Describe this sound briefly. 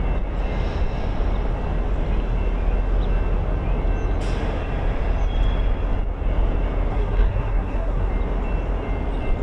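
VIA Rail F40PH-2 diesel locomotive, with its EMD 645 two-stroke V16 engine, working under power as the passenger train pulls away. It makes a steady low drone with the rumble of the train rolling over it, and a few faint high tones above.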